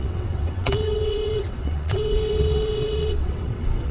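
Car horn sounding twice, a short blast and then a longer one, at a white SUV cutting in from the next lane, over steady low road rumble.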